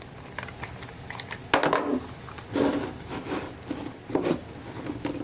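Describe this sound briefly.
Nut driver loosening the stainless worm-drive band clamp on a rubber hub coupling: a run of light clicks.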